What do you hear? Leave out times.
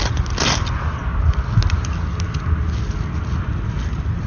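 Light My Fire firesteel scraped hard with its striker.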